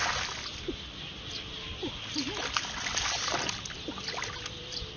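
Feet splashing through a shallow, muddy puddle, loudest at the start, then smaller splashes and trickling as hands grab about in the water for a fish.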